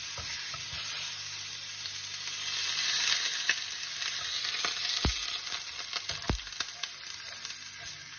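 Lamb neck pieces searing in hot olive oil in a frying pan, a steady sizzle. Tongs and meat knock against the pan twice a little past the middle, about a second apart, as the pieces are turned over.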